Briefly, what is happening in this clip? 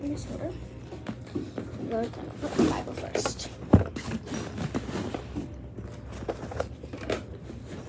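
A bag being zipped and packed.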